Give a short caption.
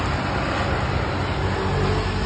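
Two dogs play-fighting, with dog sounds over a low steady rumble.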